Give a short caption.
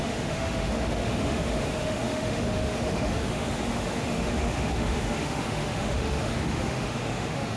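Seoul Subway Line 4 electric train running through the station: a steady rumble of wheels on rail, with a faint motor whine that slowly falls in pitch.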